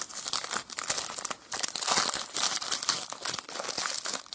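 Foil trading-card pack wrapper crinkling as it is torn open and handled: a dense run of crackles, with a brief pause about one and a half seconds in.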